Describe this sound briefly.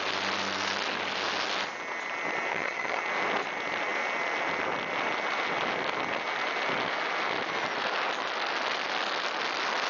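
Wind rushing over the onboard camera's microphone on a Slow Stick electric RC plane in flight, with the steady hum of the motor and propeller underneath.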